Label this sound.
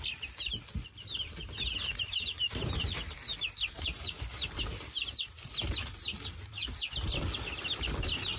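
chicks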